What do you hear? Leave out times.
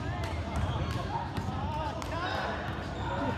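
Volleyball game in a reverberant gym: players' voices calling and chattering, several sharp thumps of the ball being hit and striking the hardwood floor, and a few short high squeaks of sneakers on the court.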